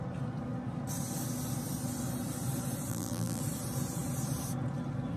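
Aerosol cooking spray hissing onto the grates of a Pit Boss pellet smoker in one continuous spray of almost four seconds, starting about a second in, over a steady low hum.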